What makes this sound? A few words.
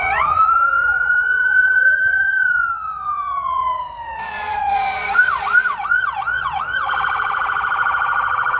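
siren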